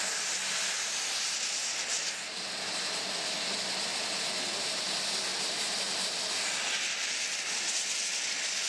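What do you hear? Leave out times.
Narrow-gauge steam locomotives standing in steam, with a steady pitched hiss of escaping steam.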